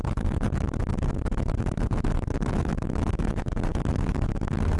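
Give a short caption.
Air-cooled 3.0-litre flat-six engine of a 1981 Porsche 911SC running at speed, heard loud and steady from inside the car's cabin.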